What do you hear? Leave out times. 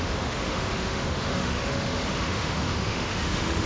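Spa pool water jets churning and bubbling, with a small cascade splashing into the pool.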